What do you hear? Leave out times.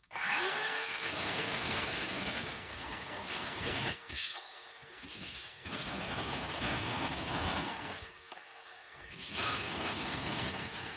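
DeWalt FlexVolt 60V Max 7-1/4" brushless cordless circular saw spinning up and cutting through a bone-dry, hard, rough-cut larch 2x8. A steady motor whine runs throughout, broken by several loud, hissing stretches as the blade is pushed through the wood, with quieter running in between.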